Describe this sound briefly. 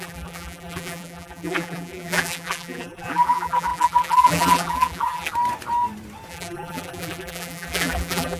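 Zebra doves (perkutut) cooing in their aviary cages.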